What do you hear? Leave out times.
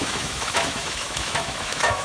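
Horses' hooves clopping as a horse-drawn cart drags a scraper blade through mud and manure, with irregular knocks and clanks throughout.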